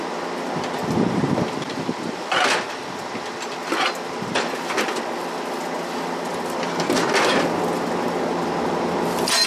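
Knocks and clatter of cargo being pulled out of a pickup truck bed: a cardboard box, then a metal two-wheeled hand truck bumping against the bed and tailgate. There is a sharp knock at the start, several lighter knocks, and two louder clunks about seven and a half and nine and a half seconds in.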